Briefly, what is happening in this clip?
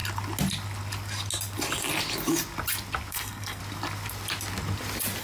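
Eating mud snails: a metal spoon scrapes and clinks on the dish.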